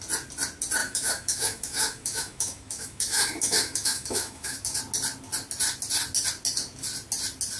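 Gillette Sensor 3 three-blade cartridge razor rasping through beard stubble and shaving cream in quick, short strokes, several a second, faint.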